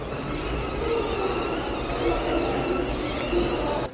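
Small tracked robot driving across a tiled floor, its electric gear motors whirring steadily with a slightly wavering pitch over a low rattling rumble of the tracks, as it follows a path drawn on a smartphone.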